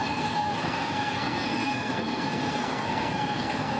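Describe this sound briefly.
A BNSF double-stack intermodal container train rolling steadily past: a continuous rumble and clatter of wheels on the rails, with a steady high-pitched squeal over it.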